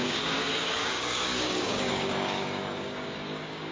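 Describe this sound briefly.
Car engine running steadily.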